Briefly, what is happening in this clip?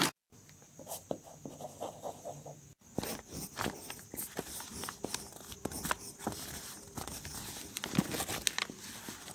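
Black pen scratching and tapping on paper in short, irregular strokes while fine detail is inked.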